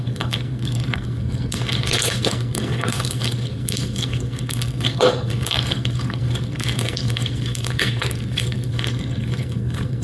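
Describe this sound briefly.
Thick mint-green slime with chocolate-like chunks being kneaded, folded and squeezed by hand, giving irregular sticky pops and crackles.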